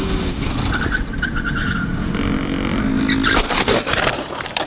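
Sport motorcycle's engine running at road speed, then, about three and a half seconds in, a crash: several hard knocks followed by scraping and clattering as the bike goes down.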